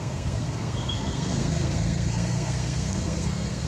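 Low engine rumble of a passing motor vehicle, swelling about halfway through and easing off again, with a faint short high chirp about a second in.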